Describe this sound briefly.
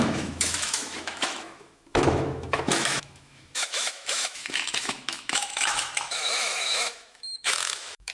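Cordless drill boring holes into a pine block in short bursts, amid knocks and clatter of tools being handled.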